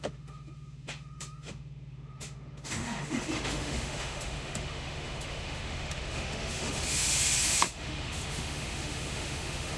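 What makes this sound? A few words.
truck engine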